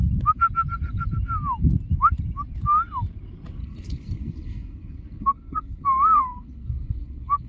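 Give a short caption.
A bird calling in runs of short whistled notes, some sliding down in pitch, repeated in bursts, over a low rumble of wind on the microphone.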